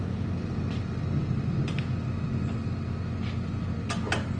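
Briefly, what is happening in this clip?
Steel planishing dies clinking and knocking against the metal tool holders of a Mechammer MarkII as they are pulled out and dropped into place by hand: a scattering of separate sharp clicks and clanks.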